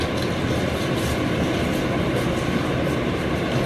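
Steady rushing background noise with a small click near the end.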